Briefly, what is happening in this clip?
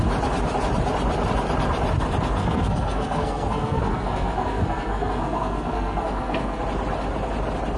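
Diesel engine of a 1997 Daewoo concrete mixer truck running steadily at idle.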